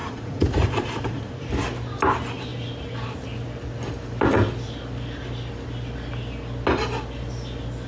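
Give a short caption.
Utensils clinking and scraping against dishes as food is dished up.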